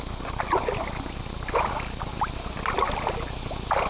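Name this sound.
kayak paddle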